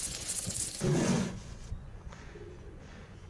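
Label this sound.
sandpaper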